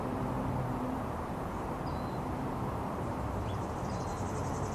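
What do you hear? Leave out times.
Outdoor ambience: a steady low rumble.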